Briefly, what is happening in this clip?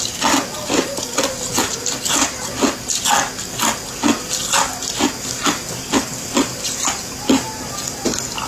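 Hard clear ice cubes being bitten and chewed close to a clip-on mic.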